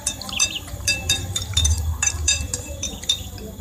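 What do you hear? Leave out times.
Domestic chickens clucking.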